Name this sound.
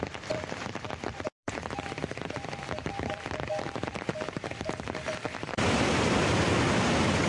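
rain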